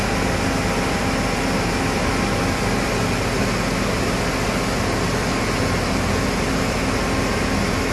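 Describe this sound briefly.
Engine-driven rig welder running at a steady drone, with the hiss and crackle of an arc welding pipe.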